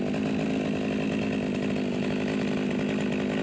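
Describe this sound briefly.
Husqvarna 51 two-stroke chainsaw, built with an aftermarket ported cylinder and a custom muffler, idling steadily.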